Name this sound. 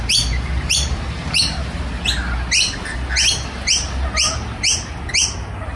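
lorikeet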